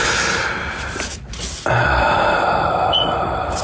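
A man sighing: two breathy exhales, the second starting suddenly just before halfway through and stronger, then trailing off slowly.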